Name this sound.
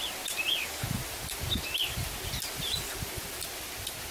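bird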